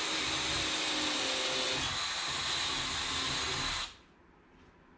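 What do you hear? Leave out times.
Cordless drill working through the mated steel landing-gear leg and weldment, opening the pilot hole to full size.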